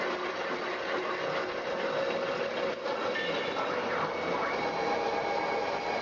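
CNC vertical lathe cutting a steel flange: its two tool heads shearing metal with a steady noisy cutting sound under faint whining tones. A higher whine joins about two-thirds of the way through.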